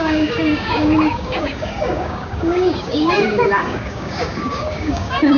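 Several children's voices chattering and calling out, overlapping with one another, with adult voices mixed in.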